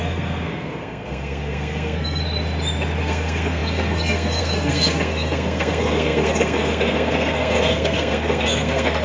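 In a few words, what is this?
earthmoving machine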